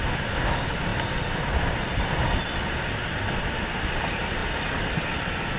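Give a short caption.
Honda motor scooter running as it rides through traffic, with a steady rush of wind and road noise over the microphone and a few brief knocks.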